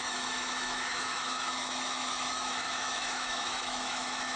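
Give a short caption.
Heat gun blowing steadily.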